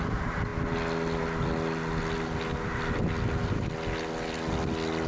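Locomotive air horn sounding one long, steady multi-note chord of about four and a half seconds, then cutting off suddenly near the end. Wind buffets the microphone throughout and grows louder once the horn stops.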